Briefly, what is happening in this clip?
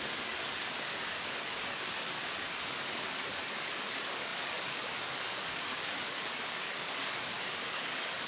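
Waterfall: a steady, even rush of falling water, unchanging throughout.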